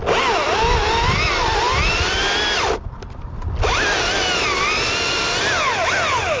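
Husqvarna T540i battery top-handle chainsaw cutting through a dead birch stem in two runs of about three seconds each, a short pause between them. Its high motor-and-chain whine wavers down and up in pitch as it cuts.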